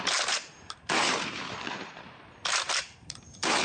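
Three 12-gauge shots from a UTAS UTS-15 bullpup pump-action shotgun, each trailing off in a long echo. Between the shots the pump is worked, heard as a quick double clack.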